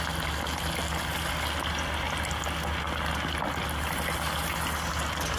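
Karaage (Japanese fried chicken) pieces deep-frying in hot oil: a steady sizzle with scattered small crackles and pops, one sharper pop about three and a half seconds in. The sound cuts off suddenly just before the end.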